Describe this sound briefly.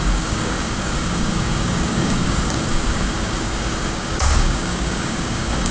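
Small sharp clicks and taps of hands working stripped wires into the screw terminals of a robot's motor-driver board, spaced out over a steady low background hiss.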